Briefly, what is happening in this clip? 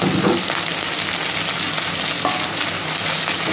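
Sliced onions and cumin seeds sizzling in hot oil in a stainless steel kadai as they are sautéed until soft. A plastic slotted spatula stirs them, scraping and knocking against the pan a few times.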